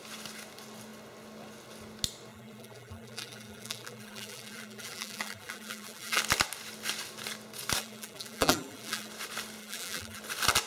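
Bubble wrap and plastic packaging crinkling and crackling in irregular bursts as parts are unwrapped by hand, with the loudest bursts about two thirds of the way in and near the end. A steady low hum runs underneath.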